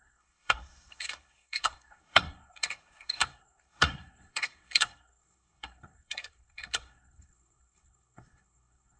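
Jack-operated shop press pressing a cast impeller onto a John Deere 3300 combine water pump shaft. It makes a run of sharp metallic clicks and clanks, irregular at about two or three a second and some in pairs, which stop about three quarters of the way through.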